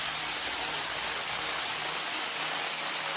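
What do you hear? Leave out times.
CNC milling machine's end mill cutting aluminum under flood coolant: a steady rushing hiss like running water, without pause.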